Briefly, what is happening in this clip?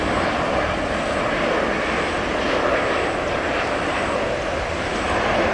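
Jet noise from the Engine Alliance GP7200 turbofans of an Airbus A380-861 landing.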